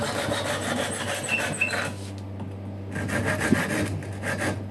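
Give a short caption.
Hand saw cutting through a board held in a wooden vise: steady back-and-forth sawing strokes, broken by a few short pauses.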